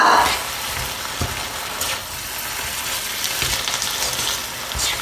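Ground beef and onion frying in a nonstick pan, sizzling softly while a plastic spatula stirs and scrapes through it, with scattered soft knocks. A brief loud clatter comes right at the start.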